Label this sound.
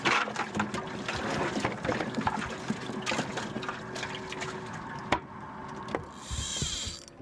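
water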